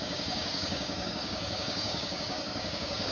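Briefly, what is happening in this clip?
Compressed-air spray gun hissing steadily as it sprays duco paint onto a wooden furniture panel, over a steady motor drone.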